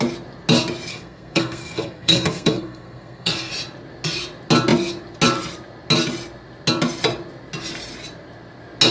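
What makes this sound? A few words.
stirring utensil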